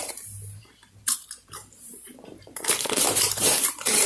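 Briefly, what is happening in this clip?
A person chewing a mouthful of french fries close to the microphone: soft wet mouth clicks and crunching, irregular, with short quiet gaps between.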